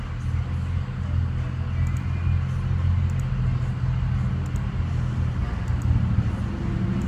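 Ford F550's diesel engine idling steadily at about 640 rpm, heard at a distance as a low, even hum, while its variable-geometry turbo is commanded closed in steps for a boost test. The idle does not change and boost barely rises, which the technician finds suspect: these turbos are known to carbon up.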